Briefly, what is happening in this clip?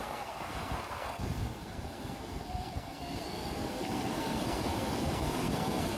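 Waves breaking on a sandy beach, with wind buffeting the microphone.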